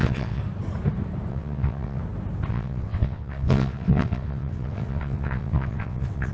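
Aerial firework shells bursting in a rapid, irregular series of bangs and pops. The loudest come just after the start and again about three and a half seconds in.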